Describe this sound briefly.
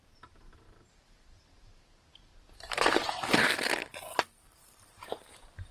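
A car tyre rolls over and crushes objects one after another.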